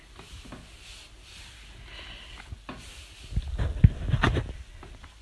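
Hands rubbing moisturising cream into bare feet: soft, repeated swishing strokes of skin on skin. A few dull bumps cluster about three and a half to four and a half seconds in and are the loudest thing heard.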